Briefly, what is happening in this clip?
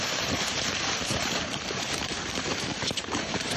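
Plastic snack-cake wrappers crinkling and crackling as many macaques grab and tear at them in a cardboard box.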